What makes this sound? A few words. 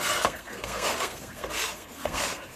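scraper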